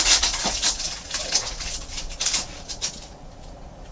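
Plastic trading-card pack wrapper crinkling as it is pulled off, with cards being handled: a run of light rustles and ticks that thins out after about three seconds.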